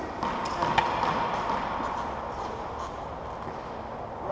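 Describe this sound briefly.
Racquetball play in an enclosed court: the rubber ball cracking off the walls and racquet strings in repeated sharp hits that ring and echo off the walls.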